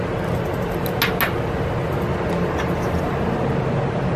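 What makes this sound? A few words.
screwdriver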